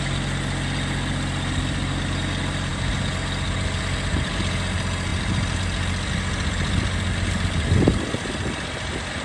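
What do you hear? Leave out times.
Massey Ferguson GC1723E subcompact tractor's three-cylinder diesel engine running steadily.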